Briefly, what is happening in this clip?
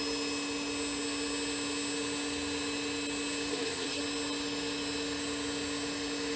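Homemade vacuum cleaner built from a hair dryer, running steadily with a motor whine over a rush of air.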